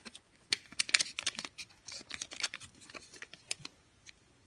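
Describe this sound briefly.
A sheet of origami paper being folded and creased by hand, crinkling and crackling in irregular bursts throughout as the flaps are pushed into place.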